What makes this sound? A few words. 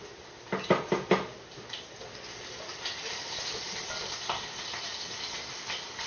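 water tap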